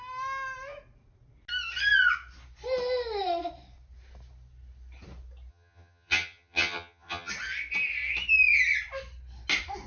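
A toddler squealing and calling out in short gliding bursts, with a long high wavering squeal in the second half. A few sharp taps are mixed in.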